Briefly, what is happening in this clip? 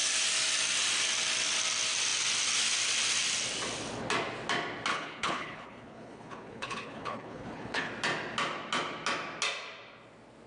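Hand tool work on a steel frame.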